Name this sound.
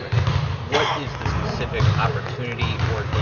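basketball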